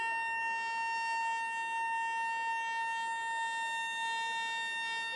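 Train horn sounding one long, loud, steady note that cuts off near the end, the horn blown as the departure signal for a waiting passenger train.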